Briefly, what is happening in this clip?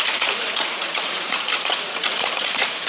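Hockey trading cards and packs being handled and flipped through by hand: a quick, irregular run of faint clicks and ticks.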